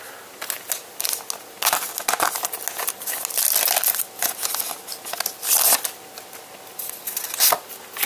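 A Cardfight!! Vanguard booster pack being crinkled and torn open by hand, in irregular crackling bursts with the loudest tear about halfway through, then the cards being slid out and shuffled.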